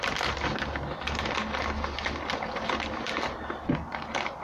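Plastic packaging bags being handled, crinkling and rustling in a quick, irregular run of small crackles and clicks.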